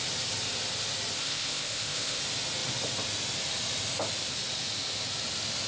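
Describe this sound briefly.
700 W Boss fiber laser cutter cutting sheet metal: a loud, steady hiss from the assist-gas jet at the cutting head.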